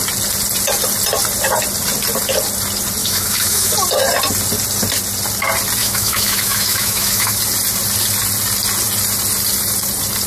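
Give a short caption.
Whole fish shallow-frying in hot oil in a metal wok: a steady sizzle.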